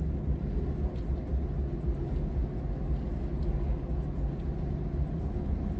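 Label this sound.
SUV engine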